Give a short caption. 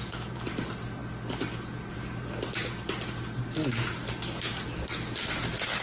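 Irregular crunchy clicking of barbecue beef Big Hoops potato-ring crisps being chewed, mixed with the crinkle of the crisp packet.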